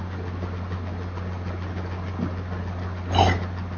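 Low steady hum of background noise, with one short breathy noise a little over three seconds in.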